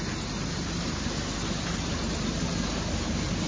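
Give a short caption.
Old belt-and-pulley farm machine running off a tractor's PTO shaft, with a steady mechanical hum of engine and machinery.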